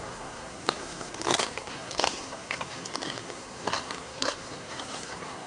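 A crispy tomato dosa crunching as it is bitten and chewed. The loudest crunch comes about one and a half seconds in, followed by lighter crunches about every half second.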